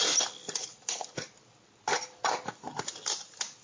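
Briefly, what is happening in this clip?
Power drill boring out the bore of a metal oxygen-sensor spacer to widen the hole for the sensor's tip.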